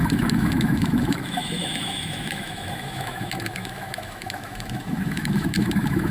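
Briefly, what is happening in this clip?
Scuba diver breathing through a regulator underwater.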